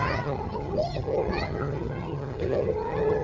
The station school, called like that because it's near the Court-St-Etienne station. Very young children are playing at the yard.